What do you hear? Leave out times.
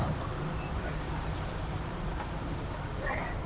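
TVS King auto-rickshaw (bajaj) engine running steadily while the vehicle drives along the road, heard from inside the open passenger cabin, with road and traffic noise. The level is even throughout, with a steady low hum.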